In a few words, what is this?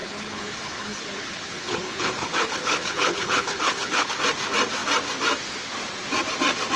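handsaw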